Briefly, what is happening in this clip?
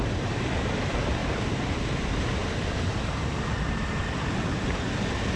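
KTM 1290 Super Adventure's V-twin engine running under way, mixed with wind and road noise on the bike-mounted camera's microphone. The engine note rises and falls a little a few times as the throttle changes.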